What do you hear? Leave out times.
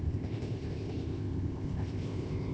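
CPTM electric multiple-unit passenger train passing close by as it pulls away: traction motors whine in rising tones over a heavy rumble of wheels on the rails.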